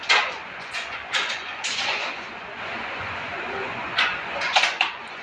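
Carrom striker and wooden carrom men clicking on the board: several sharp clicks, with a quick cluster of them about four to five seconds in, over a steady background hiss.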